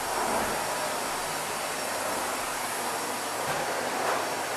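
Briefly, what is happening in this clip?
Vacuum cleaner running steadily, its even rushing whoosh of motor and airflow used as white noise, with a faint steady hum underneath and a few small knocks.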